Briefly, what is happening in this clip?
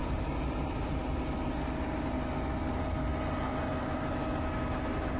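Dynapac CA305 single-drum vibratory soil compactor working a gravel road base: its diesel engine runs steadily under a dense low drone from the vibrating drum.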